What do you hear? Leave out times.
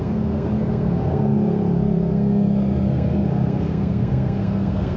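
Dense city road traffic: a steady stream of motor scooters and cars passing close by, their small engines running and tyres rolling on asphalt.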